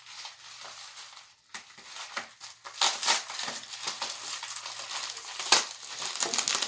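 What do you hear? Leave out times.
Plastic packaging crinkling and rustling in irregular bursts as it is handled and pulled out of a cardboard box, with a few sharper snaps or knocks.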